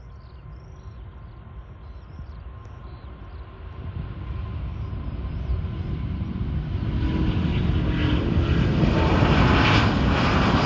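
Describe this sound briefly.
Twin-engine widebody jetliner taking off at full thrust.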